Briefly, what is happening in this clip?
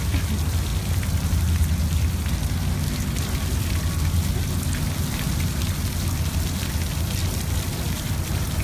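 Water sprinkler spraying, its droplets pattering steadily on the ground, over a steady low rumble.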